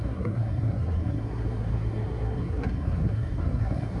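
Cessna 172R's four-cylinder Lycoming engine and propeller idling steadily on the ground: a low, even drone.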